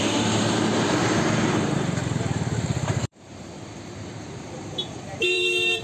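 Loud steady traffic noise with an engine hum. It cuts off abruptly and is followed by quieter passing traffic, then a vehicle horn sounds once for about half a second near the end.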